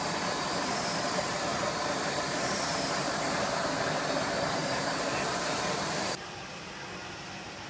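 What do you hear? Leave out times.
240 V vacuum homogenizer mixer running.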